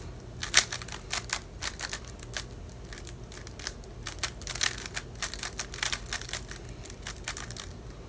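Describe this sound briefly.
Plastic 3x3 Rubik's cube being turned fast by hand during a speed solve: rapid clacking clicks in bursts, with short pauses between bursts. A low steady hum runs underneath.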